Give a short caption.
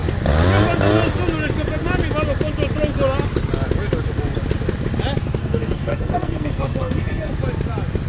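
Trials motorcycle engines running close by, idling with the throttle blipped now and then so the revs rise and fall.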